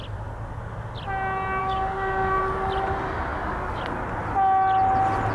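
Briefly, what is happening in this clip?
Diesel locomotive horn, a class 060-DA, sounding two pairs of short blasts on one steady pitch.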